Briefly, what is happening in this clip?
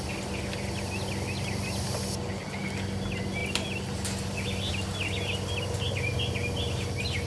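Outdoor ambience: a steady low hum under many faint, high, rapid chirps that come in clusters.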